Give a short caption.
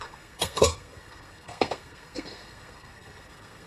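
Kitchen utensils on dishes.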